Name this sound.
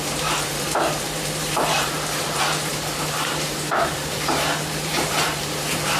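knife chopping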